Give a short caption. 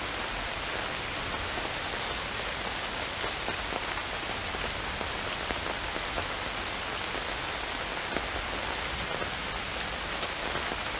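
Steady rain falling, an even hiss of many drops.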